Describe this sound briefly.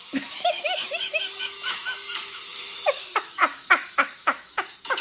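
A woman laughing hard: quick bursts of laughter.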